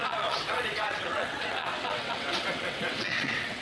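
Brief laughter at the start, then indistinct talking from several people in the background.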